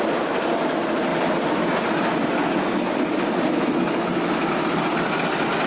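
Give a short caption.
Roll-forming machine running as it forms galvanized steel sheet into a curved, crimped arch panel for a frameless hangar.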